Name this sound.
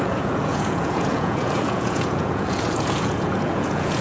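boat engine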